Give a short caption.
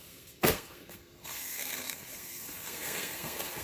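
Handling noise as cardboard boxes are swapped.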